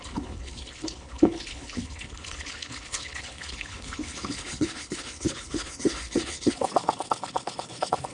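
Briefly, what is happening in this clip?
A stiff hand brush scrubbing a wet steel axe head on a wooden table, in runs of rapid back-and-forth strokes, cleaning off rust and grime.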